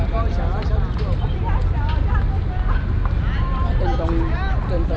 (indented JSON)
{
  "title": "本東倉庫, Yancheng Dist., Kaohsiung City - Light rail tram running",
  "date": "2018-03-30 17:05:00",
  "description": "Circular Line (KLRT), Traffic sound, birds sound, Tourists, light rail transit, Light rail tram running\nBinaural recordings, Sony PCM D100+ Soundman OKM II",
  "latitude": "22.62",
  "longitude": "120.28",
  "altitude": "4",
  "timezone": "Asia/Taipei"
}